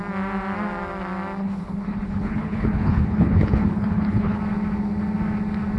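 Quadcopter drone's electric motors and propellers buzzing steadily with a high, many-toned hum, the pitch wavering and shifting about one and a half seconds in as the drone moves off from the hover and flies forward, growing louder and rougher for a couple of seconds after.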